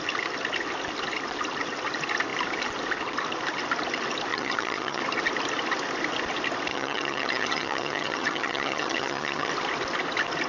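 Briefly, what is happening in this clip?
Sound of the Vatnajökull glacier melting, picked up by an underwater microphone in the Jökulsárlón glacial lagoon: a steady trickling wash of water full of dense crackles and pops from the ice.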